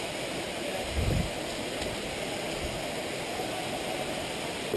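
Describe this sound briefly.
Steady rush of a waterfall and the creek below it, with a few brief low thumps.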